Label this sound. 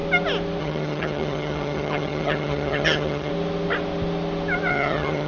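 parakeet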